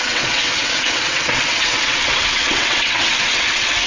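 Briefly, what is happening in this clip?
Hot cooking oil sizzling steadily in a pan as food fries, with scattered small crackles and pops.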